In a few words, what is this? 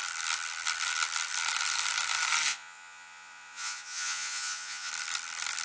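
rotary tool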